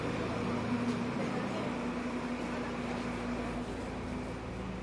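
Steady low drone of an idling diesel railcar engine, an Alerce diesel multiple unit, holding an even pitch with a constant hum underneath.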